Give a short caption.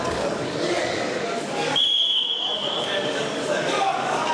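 Crowd voices and shouts echoing in a large sports hall.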